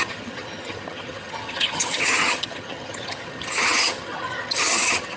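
Jjamppong noodles in spicy broth being slurped: a short slurp at the start, then three longer noisy slurps, the loudest about two seconds in.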